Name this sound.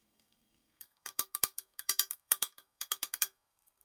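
hammer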